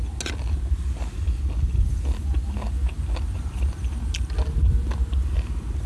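Close-up chewing of a mouthful of spicy minced apple-snail salad, with many small crunchy clicks, over a steady low rumble.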